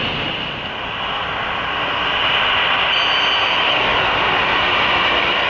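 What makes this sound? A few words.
truck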